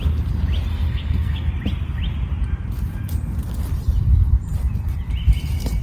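Woodland ambience: a small bird calls a quick series of about six short rising notes, then a run of slightly longer, flatter notes near the end, over a low steady rumble and a few faint clicks.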